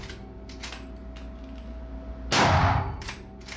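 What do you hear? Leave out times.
Strasser RS 14 Evolution Tahr straight-pull bolt-action rifle in 7mm Remington Magnum fired.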